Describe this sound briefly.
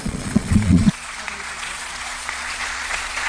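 Applause from a large seated crowd, a steady crackling hiss that stays fairly quiet throughout.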